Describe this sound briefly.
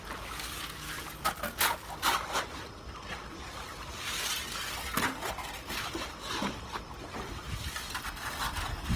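Shovel churning gravel, sand and charcoal under water in a flooded filter compartment.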